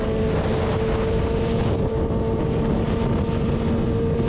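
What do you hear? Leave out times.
Sportbike engine running at steady cruising revs under heavy wind rush on the camera's microphone.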